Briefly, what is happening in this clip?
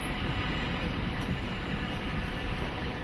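Steel-wheeled passenger cars of a long train rolling past on the rails, a steady noise of wheels on track.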